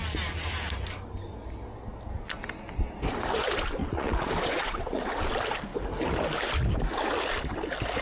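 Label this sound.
footsteps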